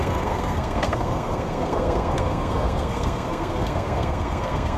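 Busy city street traffic heard from a moving bicycle: a steady low rumble of cars and taxis around the rider, with a few faint ticks.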